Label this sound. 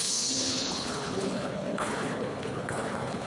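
ping pong ball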